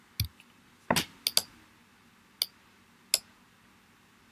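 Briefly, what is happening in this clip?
Computer mouse clicking: about seven short, separate clicks, some in quick pairs, with quiet between them.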